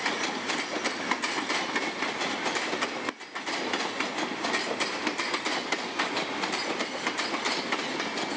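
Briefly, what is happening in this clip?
Freight wagons rolling past, their steel wheels clattering over the rail joints in a continuous loud rattle and rumble.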